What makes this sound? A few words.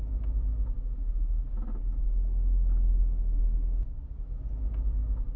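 car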